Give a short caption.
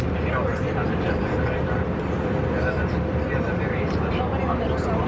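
Jet airliner cabin noise: a loud, steady low drone of engines and rushing air, with a faint steady hum above it.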